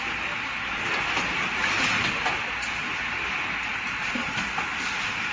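Automatic carton packing machine running: a steady hiss with scattered sharp clicks and knocks, several coming close together about one and a half seconds in.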